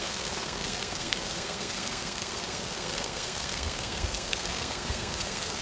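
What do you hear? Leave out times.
Fly Geyser's hot-water jets spraying and splashing onto the mineral mound: a steady hiss of falling water with faint scattered drips.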